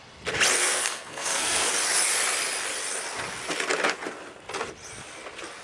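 HPI Sprint 2 RC drift car pulling away from close by: a rattly whir from its brushless motor and geared drivetrain, with its hard drift tyres scrabbling on the rough asphalt. It starts suddenly about half a second in, runs loud for about three seconds, then comes back in a few shorter, fainter bursts as the car drives away.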